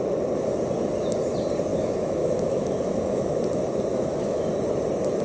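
Steady low outdoor background noise, an even rumble with no rhythm or pitch, with a few faint short ticks over it.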